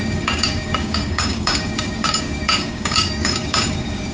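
Kitchen utensils, a knife and spatula, tapping and clinking against a frying pan as sliced green onion is scraped in: an irregular run of short sharp clicks, about four a second.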